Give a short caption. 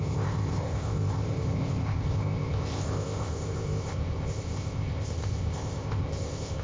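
Sata 1500 paint spray gun hissing as it sprays single-stage urethane paint, cutting out briefly several times between passes, over a steady low hum.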